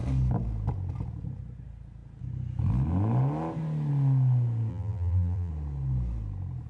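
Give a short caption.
BMW M135i F40's 2.0-litre turbocharged four-cylinder revved through a Cobra Sport particulate-filter-back performance exhaust. Four sharp blips rise quickly and fall away slowly.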